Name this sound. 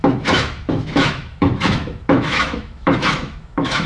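hand plane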